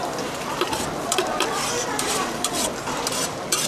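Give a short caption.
Aluminium cooking pot and utensil clinking sharply against a ceramic bowl several times as ramyeon noodles and broth are poured out, over a steady hiss.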